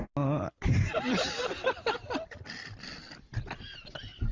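A young man laughing hard in repeated broken fits, starting about half a second in, after a brief scuffle of street noise.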